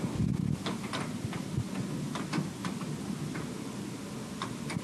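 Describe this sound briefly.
Air hockey rally: the plastic puck clacking sharply against the mallets and the table's rails, about a dozen irregular clicks.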